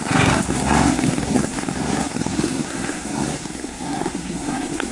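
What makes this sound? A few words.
cat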